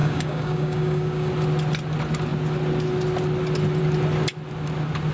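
Steady low cabin hum of an Airbus A319 taxiing to the gate, with a fainter steady tone above it and scattered light clicks and jingles. The sound dips briefly about four seconds in.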